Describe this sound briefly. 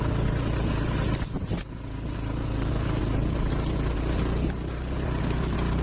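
Motorcycle engine running steadily under way on a rough dirt track.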